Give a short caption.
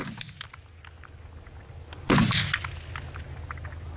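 AR-15-type rifle firing single shots.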